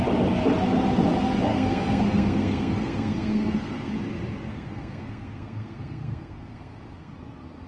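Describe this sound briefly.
Sydney Trains double-deck electric train pulling out of the platform and accelerating away, its traction motors giving a whine that rises in pitch.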